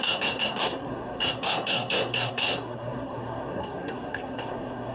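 Metal tongs tapping against a stainless steel bowl: a quick run of sharp clinks, about five a second, each with a brief metallic ring. There is a short break about a second in, and the clinks stop about three seconds in, leaving only a few faint taps.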